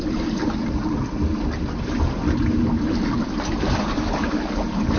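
Water pouring in a thin steady stream into a stainless steel camping mug, trickling onto dry instant noodles.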